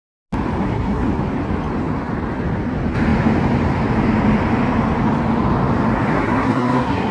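Street traffic noise, motor vehicles running on a city road: a steady rumble with an engine hum that grows louder about two and a half seconds in. The sound drops out completely for the first half-second.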